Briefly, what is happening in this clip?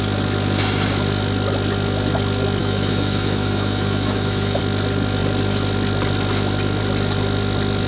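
Aquarium pump humming steadily, a constant low electrical drone with a few faint clicks over it.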